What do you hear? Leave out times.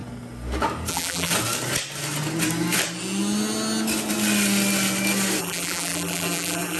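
Breville centrifugal juicer motor starting up and running, with its pitch sagging and climbing back each time apples and carrots are pressed down the chute, and loud grinding bursts as the produce is shredded.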